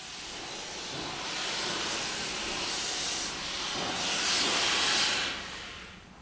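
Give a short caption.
Steam locomotive venting steam.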